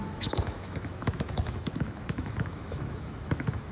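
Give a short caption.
Tennis ball struck by a racket against a concrete practice wall: irregular sharp pops of the strings, the ball hitting the wall and bouncing on the hard court.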